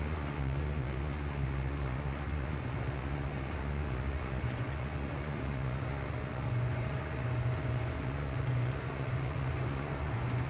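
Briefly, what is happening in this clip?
Steady drone of a car travelling at highway speed, heard from inside the cabin: a low engine hum under tyre and wind noise.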